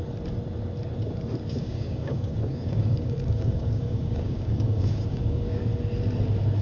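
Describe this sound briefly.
Car engine and road noise heard from inside the cabin while driving.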